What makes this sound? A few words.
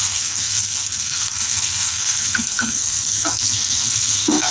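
sizzling butter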